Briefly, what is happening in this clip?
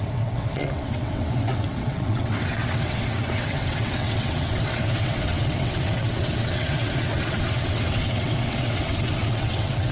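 Chunks of meat sizzling in a stainless steel pan as they are stirred with a spatula.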